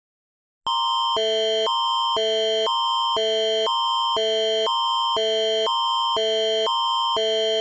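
Canadian Alerting Attention Signal (Alert Ready emergency alert tone), starting about a second in and sounding loudly. It alternates every half second between a high chord and a low chord.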